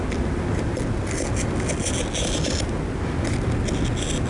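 Scissors snipping through inflatable boat tube fabric, a series of faint, short cuts lengthening a tear in the material.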